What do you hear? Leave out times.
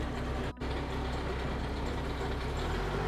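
Forklift engine running while the forklift drives.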